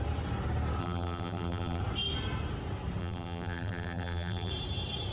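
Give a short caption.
Street traffic noise: a steady low rumble of passing vehicles.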